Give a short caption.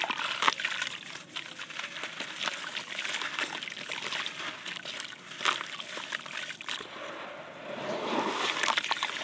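Gritty sandy clay blocks crumbled by hand into a basin of water.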